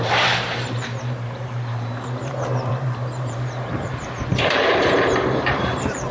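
Steady low drone of the Avro Lancaster's four Rolls-Royce Merlin V12 engines in flight overhead. Small birds chirp repeatedly over it, and a loud harsh burst of noise comes about four seconds in.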